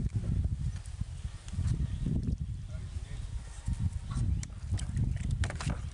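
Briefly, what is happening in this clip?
A plastic spatula stirring chunks of pork in thick red chile sauce in a plastic bowl, with a few short clicks and scrapes, under a heavy, uneven low rumble of wind on the microphone.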